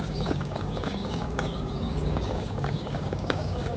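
A tarot deck being shuffled by hand: faint, irregular soft clicks and flicks of the cards against each other.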